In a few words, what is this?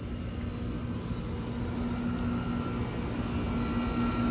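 machine hum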